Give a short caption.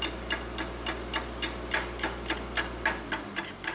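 Stick-welding arc crackling steadily as a 5/32" 6013 electrode burns, over the hum of a Lincoln SAE 300 engine-driven welder running under load.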